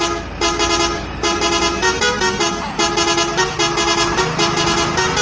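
A horn tooting a short repeating tune in quick blasts of about half a second each, over a steady low rumble.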